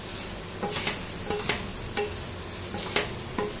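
Wooden spatula stirring and scraping cut green beans around a stainless steel pan, with several sharp scrapes against the metal over a steady sizzle from the still-hot pan.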